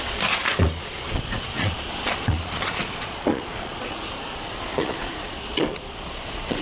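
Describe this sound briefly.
Irregular footsteps and knocks as someone moves about the deck of an old lifeboat.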